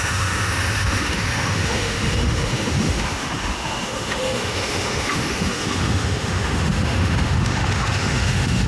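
Tyco RC motorcycle's small electric motor running as the toy drives across pavement, heard faintly under steady outdoor hiss.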